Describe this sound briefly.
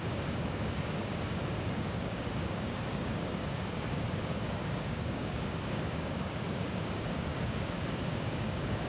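Kosterville Falls on the Moose River, a wide river waterfall in heavy flow, with water pouring over a rock ledge into the pool below. It makes a steady, dense rush that stays at the same level throughout.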